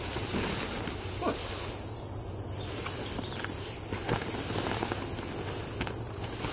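Steady, high-pitched chorus of insects calling in late-summer woods, with a few faint ticks.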